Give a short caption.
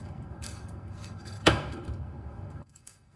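Kitchenware being handled: small clinks and knocks of skewers and a stainless steel saucepan against a stainless steel steamer basket.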